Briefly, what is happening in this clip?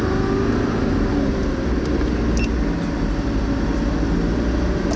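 Car engine and tyre noise from inside the cabin as the car drives on a wet road.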